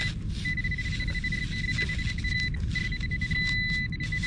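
Nokta AccuPoint pinpointer sounding its high-pitched alert: a few short beeps, then a nearly continuous tone with brief breaks as its tip is held close to a buried metal target in the sand.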